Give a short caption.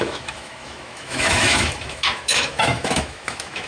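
Hollow concrete blocks scraping and knocking against each other and the truck bed as they are slid off and stacked by hand, in irregular bursts with short pauses between.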